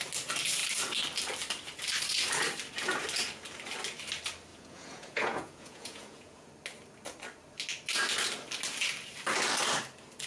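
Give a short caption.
Black corrugated plastic split loom tubing being handled and fitted over cabling: irregular crinkling and clicking.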